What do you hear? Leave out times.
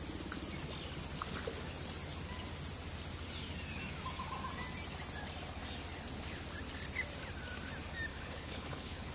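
Dense chorus of tropical wetland insects, a steady high shrill.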